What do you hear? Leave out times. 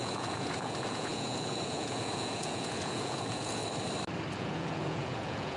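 Wood fire crackling in a stainless steel fire pit.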